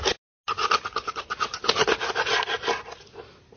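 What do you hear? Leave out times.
A knife sawing crosswise through a catla fish to cut it into steaks: rasping, scraping strokes of the blade through the fish's body.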